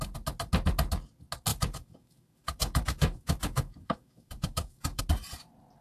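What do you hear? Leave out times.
Kitchen knife chopping peeled garlic cloves on a wooden cutting board.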